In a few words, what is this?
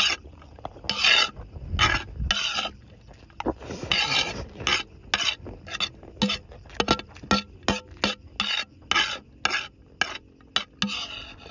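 cutlery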